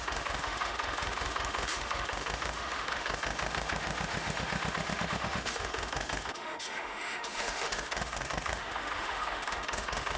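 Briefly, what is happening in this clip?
Dubbed-in motor engine sound: a fast, even chugging run.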